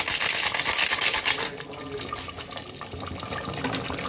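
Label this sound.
ladle stirring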